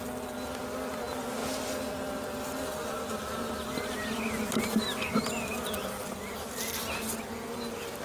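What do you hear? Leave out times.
Honeybees buzzing steadily over an open hive, a constant low hum.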